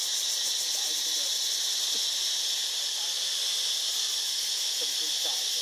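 A steady, high-pitched chorus of insects buzzing with a fast even pulse, with faint distant voices underneath.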